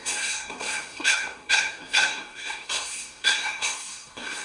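Repeated clinking and clattering of hard objects, several short knocks a second, each with a brief metallic ring.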